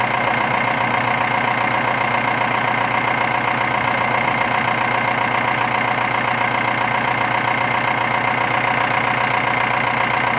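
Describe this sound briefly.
Cummins 4BT four-cylinder turbo diesel in a Jeep Wrangler idling steadily while its front winch hauls in the line on a stuck plow truck. The sound holds even throughout, with no change in pitch or level.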